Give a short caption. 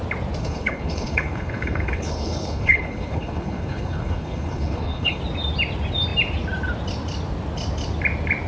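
Several songbirds singing in a spring morning chorus: varied chirps, whistled phrases and rapid trills, one after another, over a steady low background rumble.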